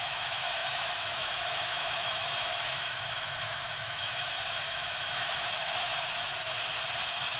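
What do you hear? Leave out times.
Steady running noise of a motorcycle on the move, engine and wind blended into a constant thin hiss with a high whine and little bass.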